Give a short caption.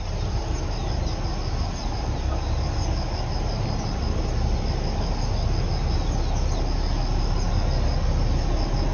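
Insects trilling steadily: one high, even buzz and a faster pulsing trill just below it, with short high chirps scattered throughout.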